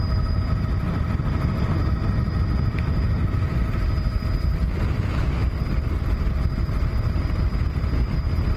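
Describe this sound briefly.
Cabin noise of a 1980 Bell 206B3 JetRanger helicopter in cruise flight: a steady low rumble from the rotors and airframe, with the high, steady whine of its Allison 250 turboshaft engine on top.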